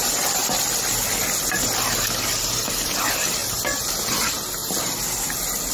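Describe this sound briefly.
Potatoes and peas sizzling in oil in an aluminium pot, stirred with a wooden spatula, with a few sharp knocks of the spatula against the pot.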